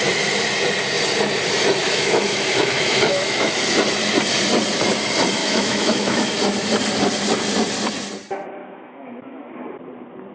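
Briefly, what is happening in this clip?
A small narrow-gauge steam locomotive hisses loudly as it vents steam while pulling out of a tunnel.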